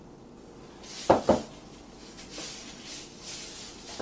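Gloved hands handling and rubbing a raw pork shoulder on a metal sheet pan. Two quick knocks come about one and a half seconds in, as the meat is moved against the pan, then plastic gloves rustle over the meat, with a softer knock near the end.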